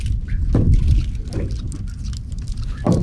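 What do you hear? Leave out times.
Low rumble of wind and water around a small fishing boat at sea.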